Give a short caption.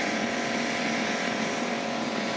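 A metal-casting furnace with its burner and blower running steadily.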